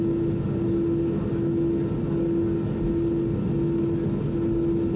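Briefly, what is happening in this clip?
Cabin noise inside a McDonnell Douglas MD-11 rolling along the ground after landing: a steady, loud low rumble.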